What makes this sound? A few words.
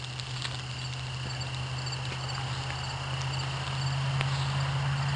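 crinkle toy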